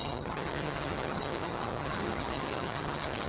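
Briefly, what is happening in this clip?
Dashcam audio overloaded by a car crash.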